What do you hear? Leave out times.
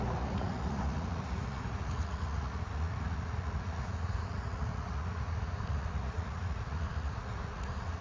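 Steady low rumble of outdoor background noise.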